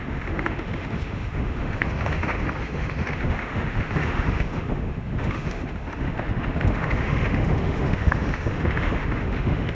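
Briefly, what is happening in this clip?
Downhill mountain bike running fast over a rough dirt trail, heard from a camera on the rider: steady tyre and wind noise with constant rattling and knocking from the bike over bumps.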